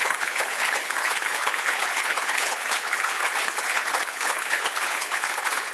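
Many people applauding: dense clapping that starts abruptly and holds steady.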